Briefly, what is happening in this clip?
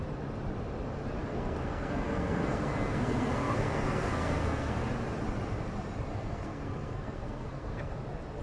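City street traffic with a vehicle passing.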